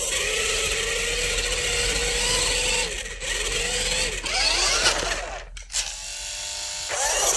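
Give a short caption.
Electric motor and gears of a WLtoys RC rock crawler whining in stop-start bursts as it drives through a muddy puddle, with water splashing. The motor drops out briefly several times.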